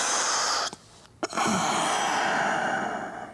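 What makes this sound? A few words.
human breath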